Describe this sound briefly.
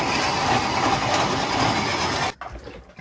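An old cast-iron ice shaving machine spins a block of ice against its blade and shaves it into a bowl, with a steady grinding whirr.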